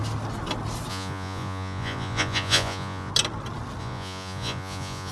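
A few sharp, light metallic clicks, a quick cluster of three and then one more about half a second later, as a spanner is worked on the strut-to-hub camber bolt, over a steady low hum.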